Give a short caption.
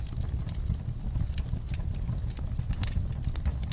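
Fire burning, with a steady low rumble under frequent crackles and pops.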